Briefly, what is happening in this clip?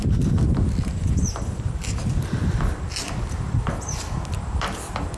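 Scraping and clicking from a hand deburring tool chamfering the cut end of blue plastic compressed-air tubing, among scattered handling knocks.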